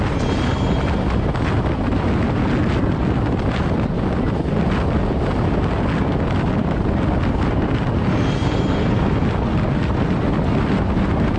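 Steady wind noise buffeting the camera microphone on a Honda CBR 125R motorcycle riding at highway speed, with the bike's running engine and road noise mixed in beneath.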